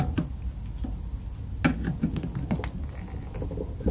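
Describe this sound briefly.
Scattered light clicks and taps of pliers gripping and working at a plastic transport oil plug in an air compressor's aluminium crankcase.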